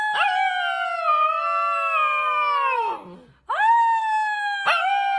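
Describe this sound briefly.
A black-and-white husky-type puppy howling.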